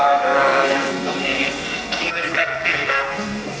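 Voices of a procession crowd chanting a prayer litany in unison in Italian, with the response "prega per noi" (pray for us) near the end.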